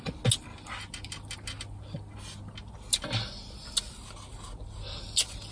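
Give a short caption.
Eating ice cream from a takeout dish with a plastic spoon: the spoon scrapes and clicks against the dish, with the mouth sounds of eating between strokes.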